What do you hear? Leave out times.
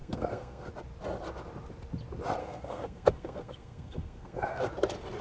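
Plastic trim stick prying at the bottom edge of a 2015 Jeep Grand Cherokee's door trim panel: scattered clicks, creaks and scraping.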